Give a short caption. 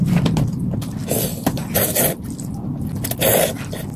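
Eating sounds: chewing and crunching bites of battered fried pork and slurping noodles, with metal chopsticks clicking against plastic food containers. These come as many sharp clicks and crunches over a steady low hum.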